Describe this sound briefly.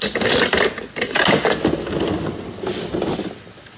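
Plastic clicking and clattering of a toy garbage truck's hand-worked lifting arm and small toy wheelie bins.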